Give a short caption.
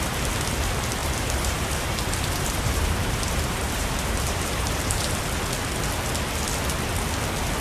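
Steady rain falling, a constant hiss with a fine patter of individual drops.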